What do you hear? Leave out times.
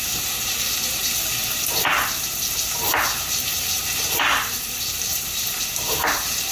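Kitchen knife cutting through peeled potatoes onto a wooden chopping board.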